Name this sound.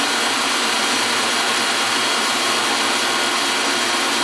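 lathe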